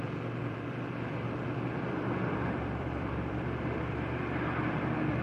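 Steady running noise of a tour bus heard from inside the passenger cabin: an even engine and road hum with no changes.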